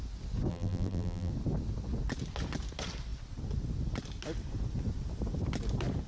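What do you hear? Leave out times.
Paintball markers firing: about a dozen sharp pops at irregular intervals, some in quick pairs, over a steady low rumble.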